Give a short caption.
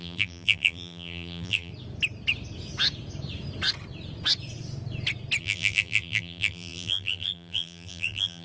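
Sooty-headed bulbul calling: short, sharp chirps given in quick clusters of several notes, again and again, over a faint low background hum.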